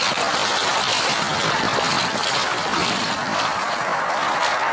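Rubber boots splashing through shallow floodwater, roughly one step a second, over a steady hiss.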